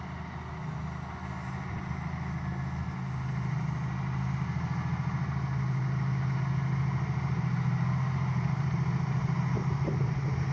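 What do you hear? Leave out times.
Valtra T174's 7.4-litre six-cylinder diesel engine running steadily under load while pulling a five-furrow reversible plough through the soil.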